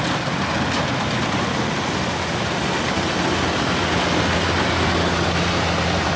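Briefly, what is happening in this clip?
Kubota DC-105X combine harvester working under load as it cuts and threshes standing rice, its diesel engine and machinery running in a steady drone.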